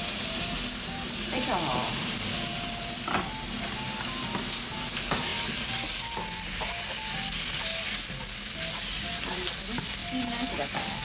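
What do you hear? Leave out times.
Chopped onion frying in oil in a pan: a steady sizzle, with a spatula scraping and stirring through it a few times.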